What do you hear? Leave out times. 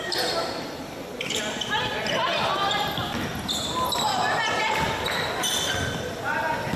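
Basketball game in a large gym: players' voices on the court and a ball bouncing.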